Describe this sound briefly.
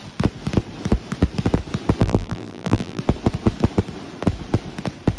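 Backyard aerial fireworks firing continuously: a dense crackling hiss packed with rapid sharp pops.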